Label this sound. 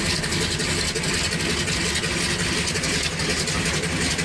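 aircraft engine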